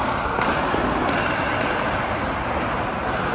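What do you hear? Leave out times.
Pickleball paddles hitting a hard plastic ball, with irregular sharp pops from the rally and from neighbouring courts, over a steady hubbub of many voices in a large indoor hall.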